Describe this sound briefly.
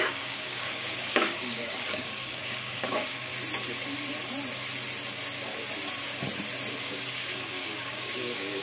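Curry with vegetable and fish pieces being stirred in a pot over a steady sizzle. The spatula knocks against the pot a few times.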